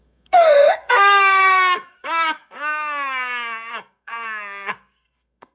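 A person laughing hard behind their hand: about five drawn-out, high-pitched laughs, each sliding down in pitch, the later ones lower.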